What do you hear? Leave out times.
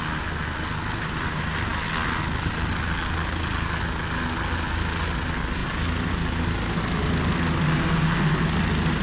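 Bell 407 helicopter running on the ground with its main rotor at speed: a loud, steady turbine whine over the beat of the rotor blades.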